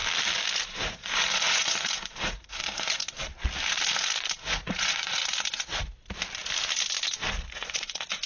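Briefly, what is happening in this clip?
Bright green Bingsu bead slime being squeezed, stretched and pressed by hand: dense, crunchy crackling of the plastic beads popping against each other. It comes in several stretches.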